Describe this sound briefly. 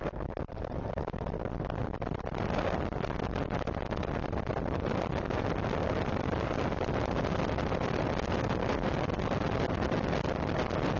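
Zongshen electric race motorcycle at racing speed, heard from its onboard camera: a steady rush of wind over the microphone with the electric motor's whine faintly beneath it.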